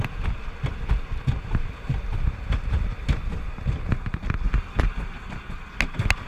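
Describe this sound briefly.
Summer toboggan sled running down a fibreglass trough track: a continuous rumble with rapid, irregular clattering and knocks as it rolls along.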